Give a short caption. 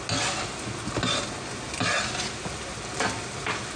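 Metal spoon stirring chicken pieces in a thick, sticky honey garlic sauce in a nonstick skillet: about ten short scrapes and clacks of the spoon against the pan at irregular intervals.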